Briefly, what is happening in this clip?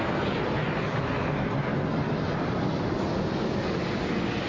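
Blue Angels jet flying past overhead.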